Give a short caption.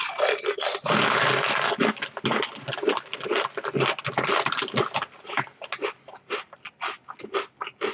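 Someone crunching and chewing potato chips, in three long spells of dense crunching with sparser crackles between them.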